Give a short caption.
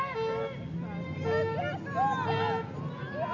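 Several voices crying out and wailing over one another.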